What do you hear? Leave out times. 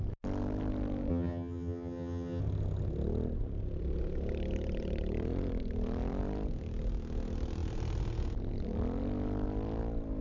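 Yamaha Ténéré 700's 689 cc parallel-twin engine under way on a gravel track, its revs rising and falling again and again as the throttle is opened and closed through the gears.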